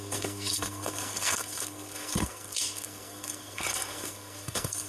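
Split firewood logs knocking against one another as they are set onto a woodpile: a few sharp wooden knocks, the loudest about two seconds in.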